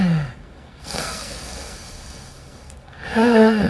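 A man demonstrating a swimmer's breath: an audible breath drawn in through the mouth and let out through the nose. Short voiced hums come at the start and again near the end, with a long breathy stretch between.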